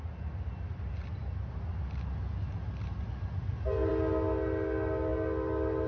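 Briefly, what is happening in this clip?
Approaching locomotive's multi-chime air horn sounding a chord in four blasts, long, long, short, long: the standard signal for a grade crossing. A steady low rumble runs beneath.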